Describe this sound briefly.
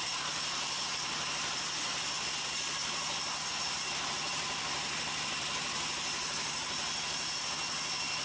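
Large sawmill bandsaw running loud and steady as its blade rips a teak log lengthwise into slabs, a continuous machine noise with steady high tones through it.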